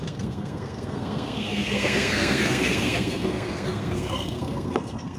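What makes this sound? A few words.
wind noise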